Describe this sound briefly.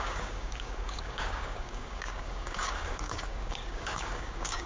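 Close-up eating sounds of a man chewing and slurping instant ramen noodles, with repeated small clicks as a metal fork touches a plastic food container.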